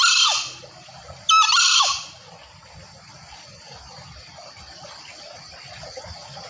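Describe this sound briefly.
Male green junglefowl calling.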